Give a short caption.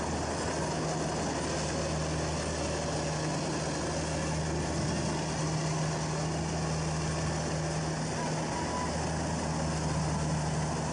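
Kubota Pro688Q combine harvester's diesel engine running steadily at working speed, with a constant low hum, as the machine drives off into the standing rice to cut it.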